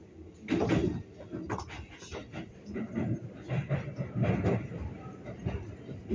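Interior sound of a Keikyu 600 series train car nearing a station: low running rumble with irregular clunks and bursts, the loudest about half a second in, mixed with indistinct voice-like sounds.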